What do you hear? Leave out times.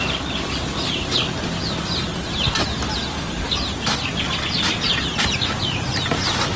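Native chickens clucking, over a steady run of quick, high, falling chirps and a few sharp clicks.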